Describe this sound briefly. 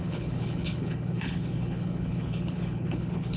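Close-miked wet eating sounds of snow crab meat and shrimp in butter sauce.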